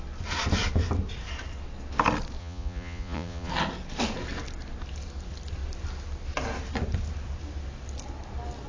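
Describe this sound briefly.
Chef's knife slicing raw pork belly on a plastic cutting board.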